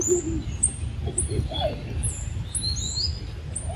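Wild birds calling: quick high chirps, several a second, each dropping in pitch, over a low steady rumble.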